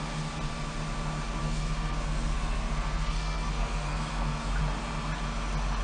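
Steady low hum with even hiss: the background noise of a taped interview recording.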